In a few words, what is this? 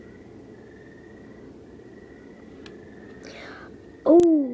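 cricket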